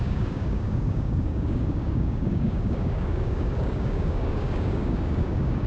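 Wind buffeting the microphone of a camera mounted outside a moving car, over the steady low rumble of the car's tyres on the road.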